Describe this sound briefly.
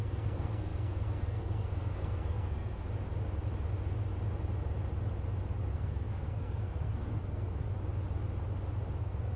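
Steady low drone of passing ships' engines.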